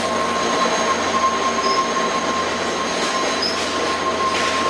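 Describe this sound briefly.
Via Rail Renaissance passenger cars rolling through a curve. Their wheels squeal against the rails in held high tones that fade in and out over the steady rumble of the train, with a few sharp clicks.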